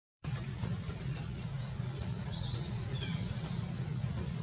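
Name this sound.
bird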